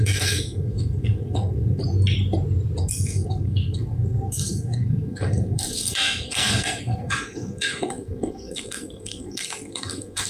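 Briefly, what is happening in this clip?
A person chewing and crunching a mouthful of spicy pounded rice-noodle salad (tam khao poon) with raw greens.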